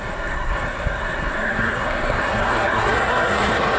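Express electric train approaching on the main line, its rumble and rushing rail noise growing steadily louder, with a thin steady whine over it.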